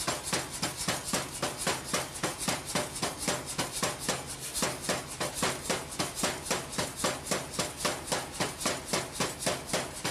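Power hammer striking a glowing hot steel bar in rapid, even blows, about four to five a second, drawing the bar out longer and thinner.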